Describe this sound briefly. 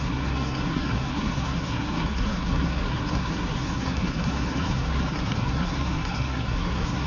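Steady low hum made of several constant tones, under an even hiss, with no change.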